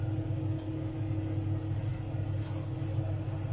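A wooden spatula stirring and scraping crisp shoestring potato sticks, shredded salt cod and onion in a frying pan, with a few short scrapes, over a steady low hum.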